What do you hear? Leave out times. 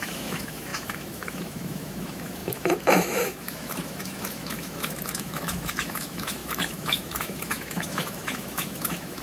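Cats crunching dry kibble from stainless steel bowls: a steady patter of small clicks.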